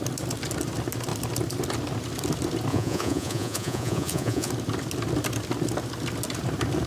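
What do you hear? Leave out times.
Typing on a laptop keyboard: quick, irregular key clicks, with a steady low hum beneath.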